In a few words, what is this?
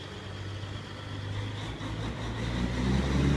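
truck engine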